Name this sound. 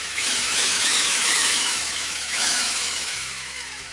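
jigsaw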